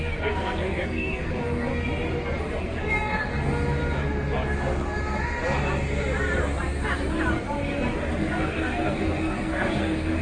Group of elderly people were dancing, Sony PCM D50 + Soundman OKM II
Taoyuan County, Taiwan, 11 September, ~10:00